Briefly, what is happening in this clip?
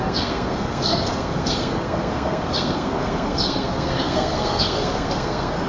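Steady noise of a Hanshin 5500 series electric train heard from the front of the car.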